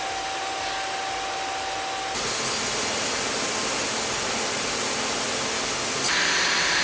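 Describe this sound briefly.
Hwacheon Hi-TECH 230 CNC turning center machining a hydraulic valve bushing: a steady machine whine and hiss of the spindle, live tooling and cutting, with held tones that shift as the operations change from turning to cross-drilling to drilling. The sound changes abruptly in pitch and level several times.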